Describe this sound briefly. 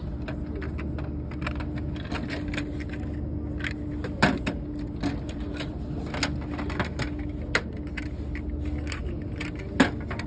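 Clicks and clacks of die-cast model cars being handled on clear plastic display shelves.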